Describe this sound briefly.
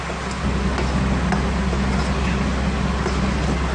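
A spatula stirring minced meat and sliced onions in a metal pot, with scattered knocks of the spatula against the pot.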